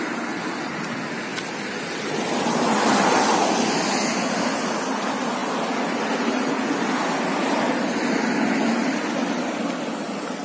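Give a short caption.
Street traffic: cars passing one after another, each swelling up and fading away.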